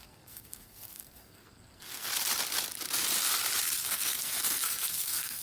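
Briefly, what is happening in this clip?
Dry grass crackling and rustling as it is pulled apart and worked by hand into a tinder nest. Short spells of handling.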